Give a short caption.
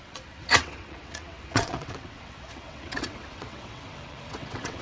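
Knocks and clatter of a turbine's motor assembly and cabinet being handled and turned over on a wooden workbench.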